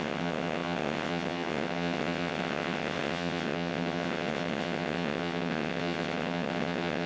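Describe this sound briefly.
Passenger train carriages rolling past close by at speed: a steady, loud rush of steel wheels on the rails.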